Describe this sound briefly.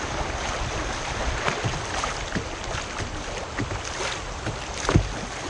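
River water rushing through riffles around a kayak's hull, with water splashing against the bow.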